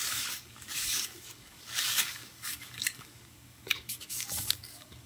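Close-up chewing and biting of a burger: irregular short bursts of mouth noise, with a few sharper clicks past the middle.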